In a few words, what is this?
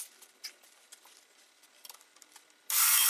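jigsaw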